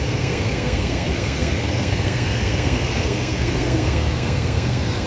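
Fountain jets and a small rock waterfall splashing into a pond, a steady rushing noise over a constant low rumble.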